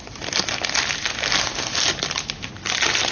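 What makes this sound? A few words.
plastic wrap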